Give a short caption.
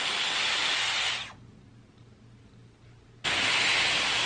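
Dyson Airwrap styler blowing air through its curling barrel: a steady hiss of rushing air and motor.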